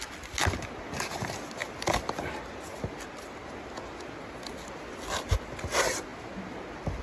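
Two sharp knocks about a second and a half apart, with scattered lighter clicks. A brief rustle with a dull thud comes near the end.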